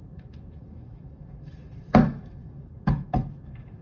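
Three short, sharp knocks on a hard surface: one loud knock about halfway through, then two more in quick succession about a second later.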